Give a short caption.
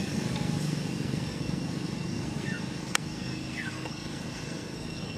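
A motor vehicle passing.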